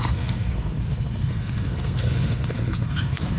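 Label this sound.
monkey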